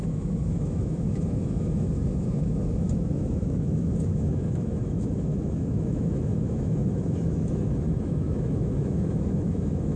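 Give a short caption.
Cabin noise of an Airbus A319 on its take-off roll: the twin turbofan engines at take-off power, with a loud, steady low rumble.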